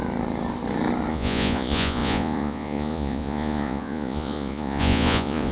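Black-and-white kitten purring steadily, close up. A few brief noisy rustles about one and a half seconds in and again near the end.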